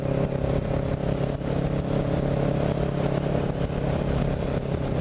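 Kawasaki Ninja 650R's parallel-twin engine running at a steady cruising speed, heard from on the bike with wind rush over the microphone.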